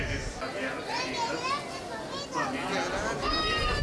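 Indistinct high-pitched children's voices calling and chattering over a background of crowd voices, with low rumbling thumps near the start and end.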